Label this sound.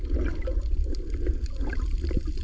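water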